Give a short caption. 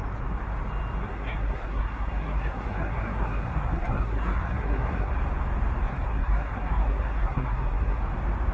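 Steady outdoor noise with a deep low rumble and indistinct voices of people talking.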